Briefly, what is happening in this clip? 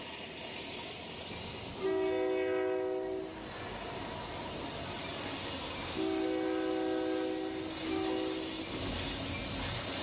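Patched ex-Cotton Belt EMD GP60 leading a freight train, sounding its Airchime K5HL five-chime horn.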